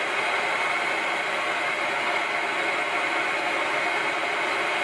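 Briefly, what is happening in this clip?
Steady, loud white-noise hiss, unchanging throughout: the white-noise signal that shakes the silicone oil bath and keeps the droplet bouncing.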